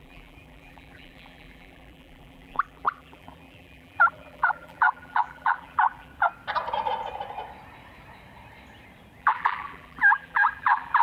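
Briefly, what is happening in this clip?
Wild turkeys calling from the roost.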